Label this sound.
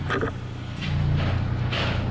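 engine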